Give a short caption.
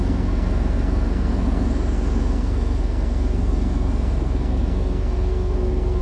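Mercedes-Benz Actros truck's engine and the hydraulics of its truck-mounted loader crane running under load while lifting a rack. A steady loud drone with a higher hum that drops out briefly and comes back a few times.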